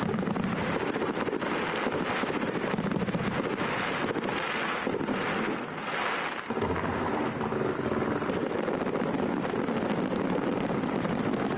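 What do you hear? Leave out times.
Fireworks display.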